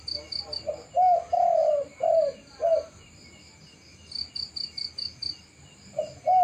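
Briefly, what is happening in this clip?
Spotted dove cooing.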